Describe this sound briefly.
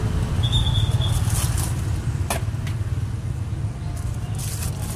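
A metal ladle scrapes and clinks against a wok and the serving containers as capcay is ladled into plastic bags. Several sharp clicks and plastic rustling sound over a steady low rumble.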